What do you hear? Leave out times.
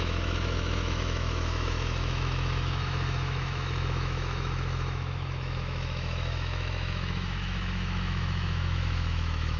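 Tractor engine running steadily under load while plowing.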